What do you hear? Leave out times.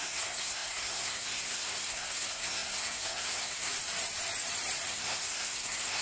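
Several braiding machines running together, their bobbin carriers circling to give a steady high hissing whir.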